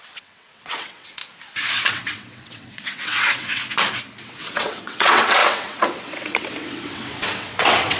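Footsteps in rubber slide sandals scuffing and slapping on a tiled floor and stone stairs, with knocks and rustles of handling between them. A low steady hum comes in about one and a half seconds in.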